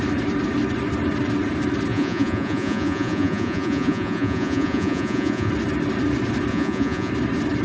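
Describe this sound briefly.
Steady low hum in a kitchen with a droning tone, as a wok of soup boils on a gas stove.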